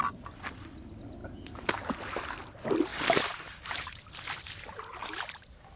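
Lake water splashed and sloshed by hand over a plastic cutting board and bare rock to rinse them after filleting a fish. The splashing is loudest about two and a half seconds in, with a couple of sharp knocks, one about one and a half seconds in and one near the end.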